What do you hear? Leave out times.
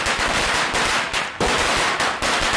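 Chinese firecracker strings going off in a continuous, rapid rattle of sharp bangs like machine-gun fire.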